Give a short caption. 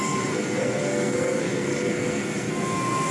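Automatic car wash running: a steady noise of water spray and spinning cloth brushes over a machinery hum, with a faint steady whine.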